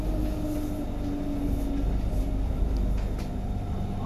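Bangkok BTS Skytrain electric train running, heard from inside the carriage: a steady low rumble with a faint motor whine that slowly falls in pitch over the first two seconds.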